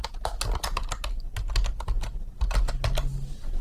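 Typing on a computer keyboard: a quick, irregular run of keystrokes as a couple of words are typed.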